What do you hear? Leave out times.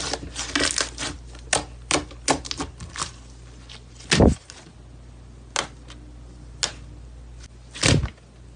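Slime being squeezed and kneaded by hand, giving dense bursts of crackling and popping as trapped air is squashed out.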